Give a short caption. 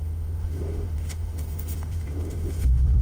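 Small metallic clicks and taps of needle-nose pliers and the blowtorch's metal parts being handled and fitted together.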